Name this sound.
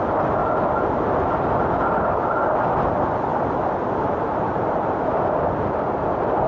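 wind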